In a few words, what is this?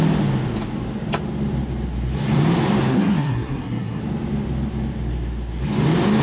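car engine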